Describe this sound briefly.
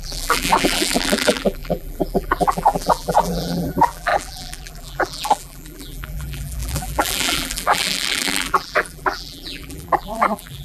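A flock of domestic chickens, a rooster among hens, clucking in short, quick calls.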